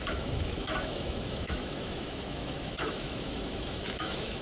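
Jumbo shrimp and scallops sizzling softly on a gas grill's grates, with about five sharp, spaced clicks of metal tongs as the shrimp are turned.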